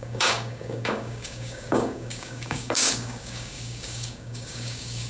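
A squeeze applicator bottle of color remover squirted onto wet hair in several short spurts, the loudest about three seconds in.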